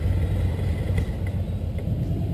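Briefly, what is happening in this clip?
Motorcycle engine idling with a steady low rumble.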